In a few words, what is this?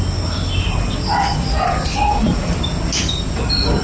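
rooster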